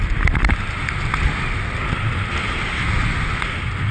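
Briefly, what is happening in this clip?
Skiing down fresh powder, heard on a GoPro camera: a steady rush of wind and snow.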